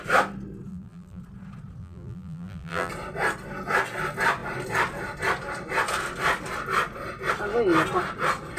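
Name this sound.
hair combing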